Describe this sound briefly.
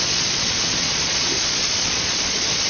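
Gravity-feed dual-action airbrush spraying ink up close, a steady hiss of air at low pressure with the MAC valve turned well down.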